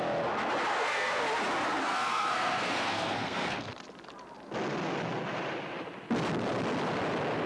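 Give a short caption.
Car-chase film soundtrack from a worn VHS copy.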